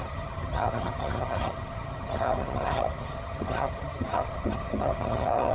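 Blue felt-tip marker writing letters on graph paper: a series of short, faint scratching strokes, the longest and loudest near the end.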